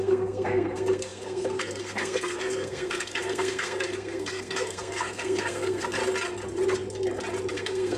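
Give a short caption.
Seeds and nuts clinking lightly in a steel bowl.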